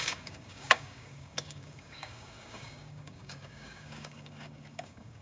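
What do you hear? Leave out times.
Hand tools and plastic trim being worked in a car's engine bay: scattered light clicks and knocks from a screwdriver and ratchet on the plastic fuel-rail cover.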